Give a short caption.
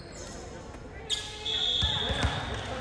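Indoor volleyball play in a school gym.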